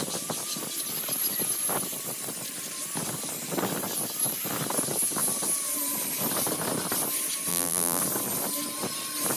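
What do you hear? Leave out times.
Angle grinder fitted with a sanding pad, running and sanding across a wooden slab: a steady high motor whine over a sanding hiss, its pitch wavering slightly.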